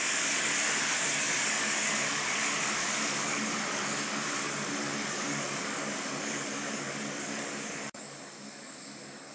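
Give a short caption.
Four turboprop engines of a US Air Force C-130 Hercules running loud as it taxis past at close range.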